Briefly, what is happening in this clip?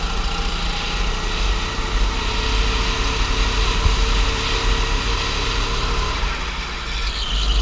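Onboard sound of a rental go-kart engine running on a lap, its pitch rising and falling with the throttle, over a heavy low rumble. Several brief high squeals, likely the tyres, come in the corners.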